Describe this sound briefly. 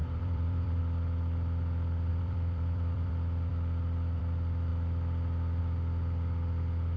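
Cessna 172's piston engine and propeller droning steadily in flight, holding one even pitch with a strong low hum.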